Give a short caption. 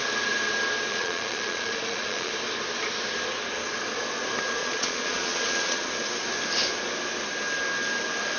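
Blower fan of an inflatable igloo lawn ornament running with a steady whir and a constant high whine.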